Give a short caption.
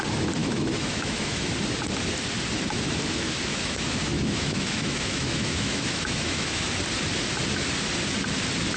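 Thunder over steady rain.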